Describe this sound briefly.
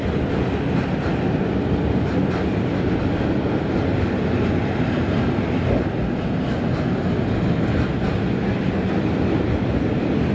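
A long freight train of tank wagons rolling past at steady speed: a continuous rumble and clatter of wagon wheels on the rails, with no let-up.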